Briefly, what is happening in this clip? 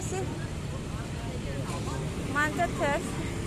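Street traffic with motor scooters and cars driving past, their engines swelling as they pass, and people's voices close by.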